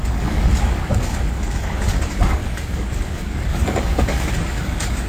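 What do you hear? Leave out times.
Steady low road rumble of a moving ambulance, heard from the patient compartment, with occasional short knocks and rattles.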